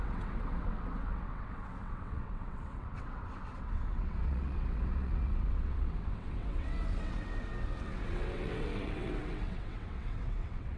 South-Link Highway, Taiwan - Traffic Sound
Traffic Sound, In front of the convenience store, Binaural recordings, Zoom H4n+ Soundman OKM II ( SoundMap20140117- 2)